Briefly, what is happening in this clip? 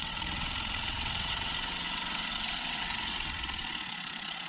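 3D-printed pulse motor.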